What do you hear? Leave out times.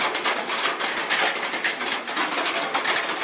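Rain falling steadily on a metal roof: a dense, even patter of countless individual drop hits with no let-up.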